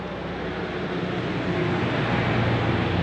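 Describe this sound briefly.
Road traffic with vehicle engines running.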